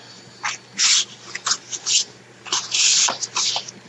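Cardstock pages and photo mats of a paper mini album being handled: faint, intermittent rustling and sliding of paper with a few light taps.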